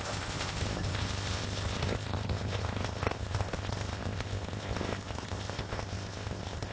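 A car audio system of ten Sundown Audio Team NEO 18-inch subwoofers playing the bass drop of a track at extreme level: deep, sustained bass notes with a harsh crackling distortion at the open car window. The hissy crackle thins out about two seconds in while the bass holds on.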